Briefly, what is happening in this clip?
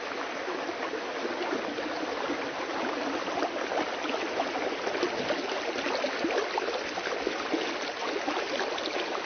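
Water running steadily, as in a stream or a flow over a small fall.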